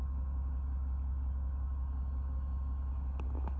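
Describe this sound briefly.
Fishing boat's engine running, a steady low drone, with scattered sharp clicks and knocks over it.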